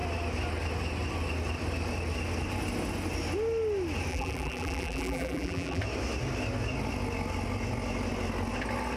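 Chevrolet Camaro ZL1's V8 exhaust running with a deep, steady low note as the car rolls slowly past at low revs. About three and a half seconds in, a brief tone rises and falls.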